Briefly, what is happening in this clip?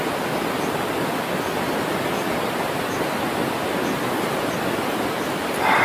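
Steady, loud rushing noise with no distinct source.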